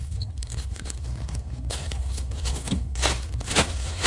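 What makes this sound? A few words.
plastic bags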